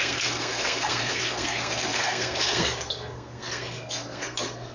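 Water running from a kitchen tap while hands are rinsed under it, stopping about three seconds in, followed by a few light knocks.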